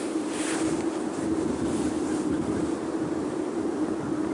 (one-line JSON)
{"title": "Hattem, The Netherlands - Railwaybridge Zwolle", "date": "2013-04-14 21:13:00", "description": "field recording from the new railway bridge", "latitude": "52.49", "longitude": "6.06", "altitude": "4", "timezone": "Europe/Amsterdam"}